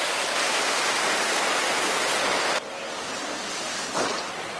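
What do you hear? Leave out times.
Waves breaking and wind noise, with boat engines running underneath.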